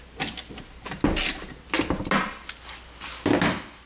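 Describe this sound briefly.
Ratchet and socket working the 8 mm bolts off a Briggs & Stratton small engine's ignition coil, with metal tools clinking.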